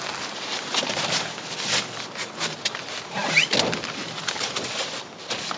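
Folding camp cot being assembled on a plastic tarp: clicks and knocks as its legs are fitted to the frame, with crinkling of the tarp and cot fabric. A short rising squeak sounds about three and a half seconds in.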